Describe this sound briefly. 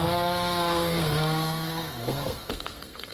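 Stihl chainsaw idling.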